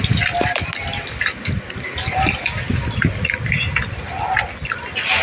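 Wet squelching and scattered small clicks as a hand mixes sliced potatoes in thick pakora batter in a metal bowl.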